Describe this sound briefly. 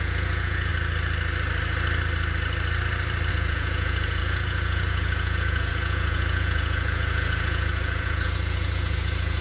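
Kawasaki W800's 773cc air-cooled vertical-twin engine idling steadily through its stock exhaust.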